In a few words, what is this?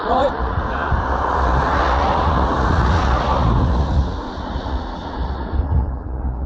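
wind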